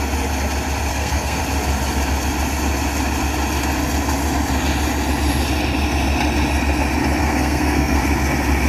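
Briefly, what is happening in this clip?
Tracked rice combine harvester running as it cuts standing rice.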